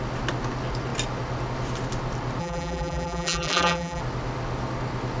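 A small screwdriver turning screws in a laptop's bottom memory door, with faint light clicks, then a sharp double clack about three and a half seconds in as the door or tool is handled.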